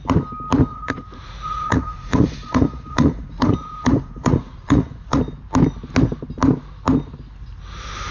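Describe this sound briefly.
Small hammer tapping a new sealed bearing into a motorcycle's rear sprocket drive hub, steel striking steel.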